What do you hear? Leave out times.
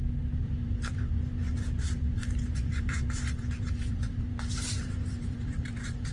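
Paper rustling and crinkling as hands fold and press small paper flaps onto a paper coin envelope.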